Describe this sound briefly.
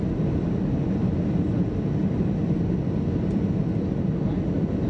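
Steady cabin noise of an Airbus A320 on final approach, heard from a window seat beside the wing engine: an even, low drone of engines and airflow that holds constant throughout.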